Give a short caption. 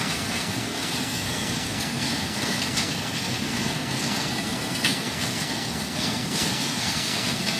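Container freight train rolling past: a steady rumble of steel wheels on rail, with occasional clacks as the wagons pass over the rail joints.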